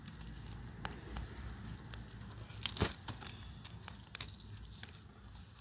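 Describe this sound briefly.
Wood embers crackling with scattered sharp pops and snaps under ears of corn roasting on skewers.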